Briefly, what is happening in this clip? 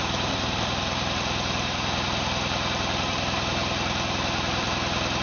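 Half-inch Milwaukee electric drill on the flywheel nut, spinning a Johnson 15 hp outboard's crankshaft over. The engine had been seized and has just been freed and lubricated.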